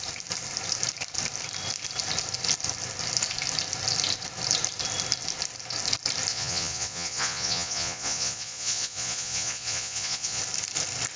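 Sliced onions sizzling in hot fat in a non-stick frying pan: a steady hiss with many small crackles and pops as they start to fry.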